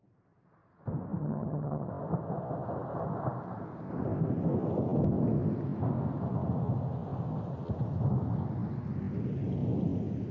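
Wind buffeting the microphone of a camera held out of a moving car's window: a loud, steady rushing noise that starts suddenly about half a second in.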